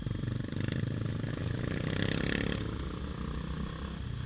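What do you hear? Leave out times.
Motorcycle engine running as the bike is ridden through traffic, revving up and easing off.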